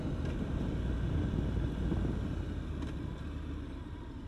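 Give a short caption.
Honda NC750X motorcycle's parallel-twin engine running at road speed, with a steady rumble of wind and road noise.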